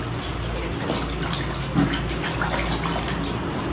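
Water splashing and trickling as a wet baby macaque is washed by hand over a plastic basin, with small splashes throughout.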